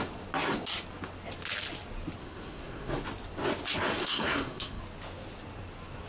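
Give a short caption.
A cat scratching and digging in cat litter in a litter box.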